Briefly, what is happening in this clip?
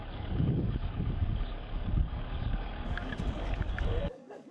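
A vehicle driving on a rough dirt road.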